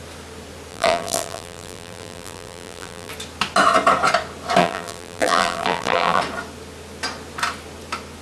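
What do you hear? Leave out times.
Clinks and scrapes of a metal muffin tin and an aluminium pizza pan as baked wonton-wrapper cups are lifted out of the tin and set on the pan.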